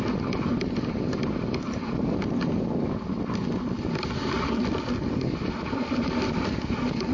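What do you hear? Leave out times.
A dog sled running over a packed snow trail: a steady hiss of the runners with frequent clicks and rattles.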